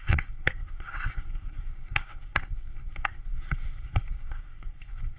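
Enduro dirt bike riding a rough forest singletrack: the engine runs as a steady low rumble, with frequent sharp irregular knocks and clatters as the bike bounces over the trail.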